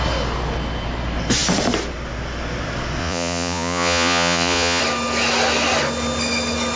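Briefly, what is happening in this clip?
A CNC router's vacuum hold-down pump running steadily.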